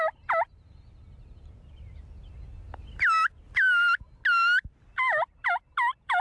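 Turkey call sounded close by. It gives three short yelps, each falling in pitch, then a pause of more than two seconds. After that come three longer, higher notes and a run of five more falling yelps.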